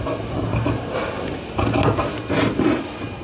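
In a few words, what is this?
scissors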